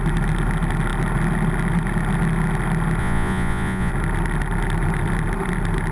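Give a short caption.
Harley-Davidson motorcycle's V-twin engine running steadily while cruising at road speed, heard loud from a camera mounted on the bike.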